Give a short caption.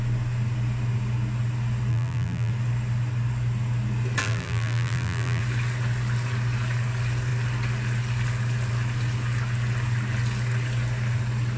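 Steady low hum of a kitchen appliance fan, the loudest sound throughout, over the soft bubbling of a pan of vegetables simmering.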